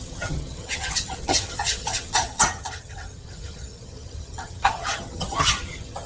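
A spatula scraping and tapping around a small non-stick saucepan while stirring diced celery, onion, green pepper and garlic sautéing in margarine, as a string of short clicks and scrapes over a light sizzle. Near the end a man's voice makes a drawn-out sound.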